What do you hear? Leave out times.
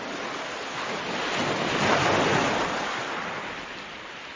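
Small ocean waves breaking and washing up a sandy beach.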